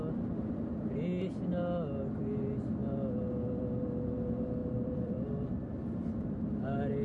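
Kirtan singing: a solo voice sings slow, long drawn-out notes that glide between pitches, with one note held for about two seconds midway, over a steady low drone.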